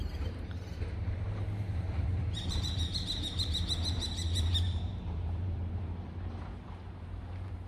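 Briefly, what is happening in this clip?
Outdoor rumble with a steady low buffeting, like wind on the microphone.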